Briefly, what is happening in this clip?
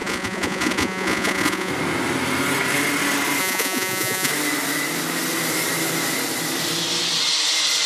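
A pack of Rotax Junior two-stroke racing kart engines running hard together, their many notes overlapping and rising and falling with speed.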